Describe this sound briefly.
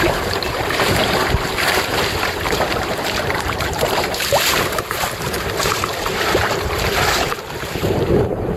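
Wind rushing over the microphone and water washing against the hull of a small sailboat under way. It is uneven.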